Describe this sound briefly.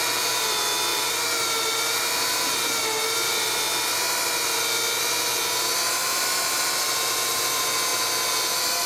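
Two power drills driving hole saws (the Lenox Speed Slot and the previous-generation Lenox) cut side by side down through 2x lumber, a steady drill-motor whine under load that wavers slightly in pitch.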